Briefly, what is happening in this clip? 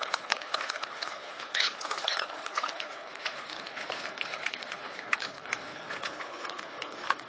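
Chef's knife slicing an onion on a wooden cutting board.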